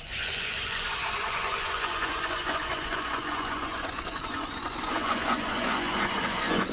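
Power ice auger boring a hole through thick pond ice, the bit grinding up ice shavings. It starts about a third of half a second in, runs steadily and stops near the end.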